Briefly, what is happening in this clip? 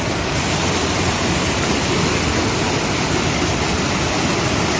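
Rain-swollen creek rushing steadily through rapids, its floodwater running high after heavy rainfall.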